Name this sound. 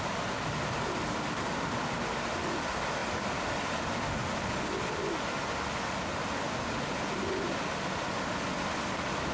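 bird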